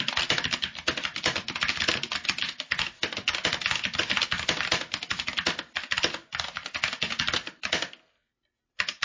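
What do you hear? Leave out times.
Keychron K8 mechanical keyboard with Keychron brown optical tactile switches being typed on fast.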